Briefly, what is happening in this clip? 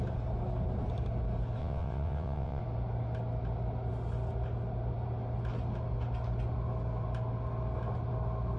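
Cabin noise aboard an MTR Airport Express Adtranz-CAF A-Train electric train pulling out of the station and gathering speed: a low rumble of running gear on the track under steady electric drive tones.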